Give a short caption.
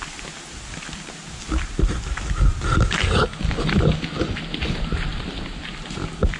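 Wind buffeting the microphone of a walking camera in gusts of low rumble, with footsteps on a dirt path.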